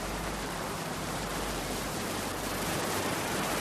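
Rough storm sea: waves breaking and rushing water in a steady wash of noise that swells a little near the end.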